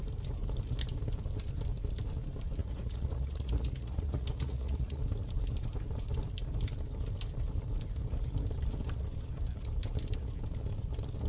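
Steady low rumbling noise with irregular crackles and pops scattered throughout: a continuous ambient sound bed.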